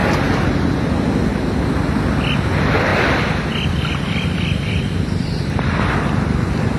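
Sea water washing and lapping close to the microphone, swelling about every three seconds, over a steady rumble of wind on the microphone.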